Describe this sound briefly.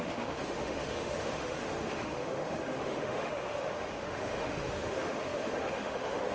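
Freight train of Triple Crown RoadRailer trailers on rail bogies passing close by: a steady loud rumble and clatter of steel wheels rolling over the rails.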